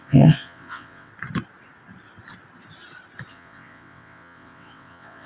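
A few faint, scattered clicks and light rustles of hands handling fabric and the phone, in an otherwise quiet small room.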